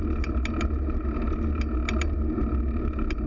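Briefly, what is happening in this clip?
Riding noise of a fixed-gear bicycle heard from a handlebar-mounted camera: steady wind rush and road rumble, with frequent short clicks and rattles.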